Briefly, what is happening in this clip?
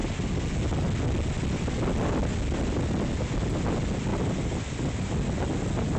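Wind buffeting a phone's microphone on the deck of a moving ship: a loud, steady, gusting rush heaviest in the low end, with the churn of the ship's wake mixed in.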